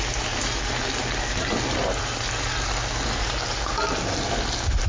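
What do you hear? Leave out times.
Banana cue bananas frying in hot oil in a nonstick pan: a steady, even sizzle.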